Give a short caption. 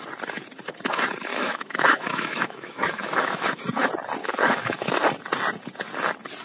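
Footsteps crunching on packed snow: a run of irregular, soft crunches and scrapes.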